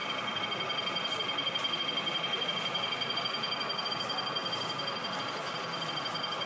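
Steady background chatter of a busy exhibition hall crowd, with a constant high-pitched whine underneath.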